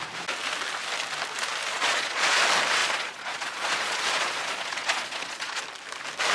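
Plastic greenhouse cover rustling and crinkling as it is handled and pulled on, a continuous crackly hiss that is loudest around the middle.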